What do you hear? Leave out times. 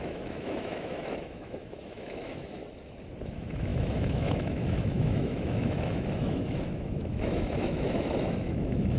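Wind rushing over the microphone of a camera carried by a downhill skier, mixed with skis hissing and scraping on groomed snow.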